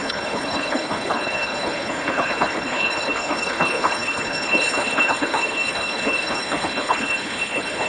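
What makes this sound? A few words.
train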